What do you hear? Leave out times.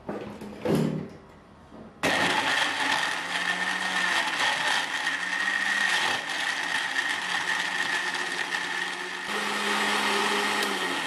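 A few knocks and clicks.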